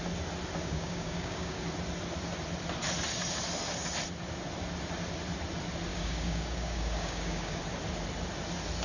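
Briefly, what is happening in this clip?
Automatic chair-seat-frame drilling machine running: its drill motors hum steadily.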